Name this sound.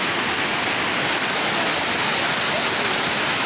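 waterfall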